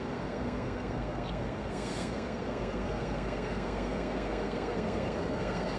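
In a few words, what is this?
freight train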